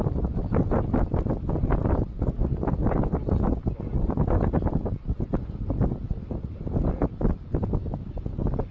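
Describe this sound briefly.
Strong wind buffeting the microphone in irregular gusts, with the rustle of a sail's cloth being handled.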